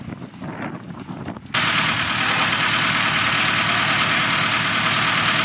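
Loud, steady hiss of water jets spraying against the barnacle-encrusted steel hull of a submarine. It starts abruptly about one and a half seconds in and stops shortly before the end.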